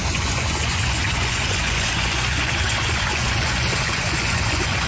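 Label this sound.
pond water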